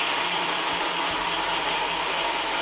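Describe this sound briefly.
Electric blender switched on abruptly and running steadily at full speed, grinding mint leaves and grated green mango with water into a thin purée, with a constant motor hum under the whirring.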